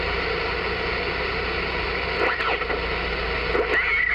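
Voyager VR9000 CB radio on 27.470 MHz lower sideband, its speaker giving a steady hiss of static. About two and a half seconds in, a garbled, mistuned sideband voice of distant Spanish-language skip fades in. Near the end it slides up in pitch as the tuning knob is turned.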